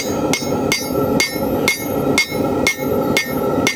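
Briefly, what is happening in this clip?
Hand hammer striking a hot nail in a nail header on an anvil, forging the nail's head.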